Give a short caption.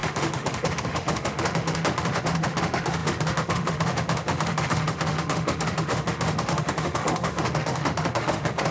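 A group of hip-slung drums playing fast, dense drumming, very loud, with strikes so close together they run into one another.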